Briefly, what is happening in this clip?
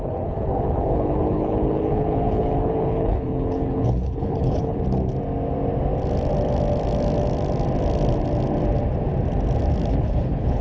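2018 Aston Martin Vantage's twin-turbo V8 accelerating hard, heard from inside the cabin.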